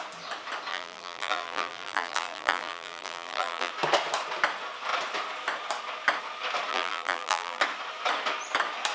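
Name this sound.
table tennis ball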